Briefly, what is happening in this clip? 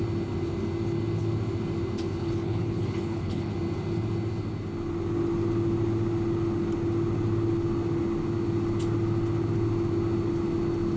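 Boeing 747-400 taxiing, heard inside the cabin: its General Electric CF6 engines running at low taxi power give a steady hum with a steady drone tone over it.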